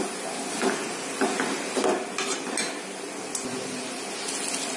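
Steel ladle stirring and scraping vegetables in a metal kadai, with sharp metal-on-metal knocks every half second or so, over a steady hiss of the vegetables frying.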